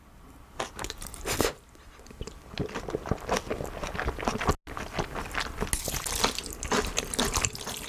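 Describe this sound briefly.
Close-miked ASMR eating sounds: chewing mouthfuls of jjajangmyeon (black bean noodles) with crunchy bites, and strands of noodles slurped into the mouth.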